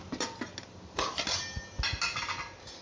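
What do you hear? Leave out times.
Metal spoon and steel kitchen containers clinking and knocking, a quick string of sharp clatters as spices are spooned out.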